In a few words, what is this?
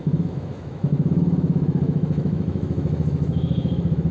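background noise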